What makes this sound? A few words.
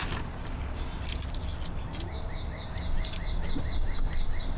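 drill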